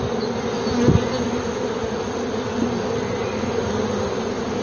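A colony of honeybees buzzing steadily from an opened hive, a dense continuous hum, with a soft knock about a second in.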